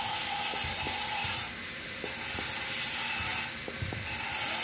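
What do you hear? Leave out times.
Irregular light clicks of a smartphone being handled and operated, over a steady hiss.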